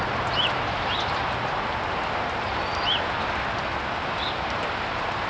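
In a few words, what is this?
rain and bird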